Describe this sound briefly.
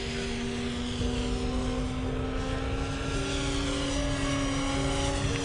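Electric motor and propeller of a radio-controlled aerobatic model airplane whining in flight: one steady tone with overtones that climbs slowly, grows loudest.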